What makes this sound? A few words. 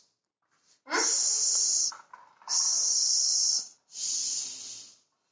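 bike pump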